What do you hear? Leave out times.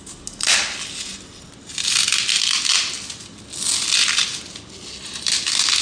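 Dry meringue kisses crushed and crumbled by hand, with plastic bags crinkling, in a series of loud crunchy bursts.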